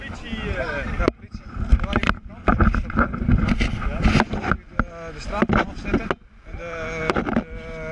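Brief indistinct voices over rustling and several sharp knocks from clothing and gear handling a body-worn camera, with a low rumble of wind on the microphone.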